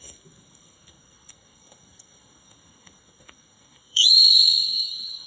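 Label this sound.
tone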